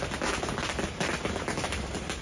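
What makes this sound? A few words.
rain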